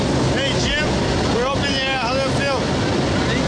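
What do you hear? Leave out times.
Small plane's engine and propeller droning loudly and steadily inside the cabin, with voices raised over it.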